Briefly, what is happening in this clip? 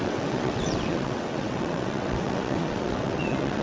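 Surf breaking on a beach below, a steady rushing wash.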